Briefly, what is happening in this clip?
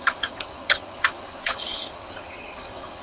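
A crow pecking at peanuts on gravel: sharp, irregular clicks of its beak striking shells and stones, with small birds chirping in the background.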